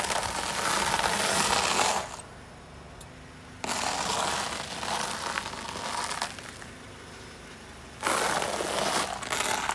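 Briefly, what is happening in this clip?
A car tyre rolling slowly over tied bundles of stiff coloured fibres, crushing them with a crackling crunch.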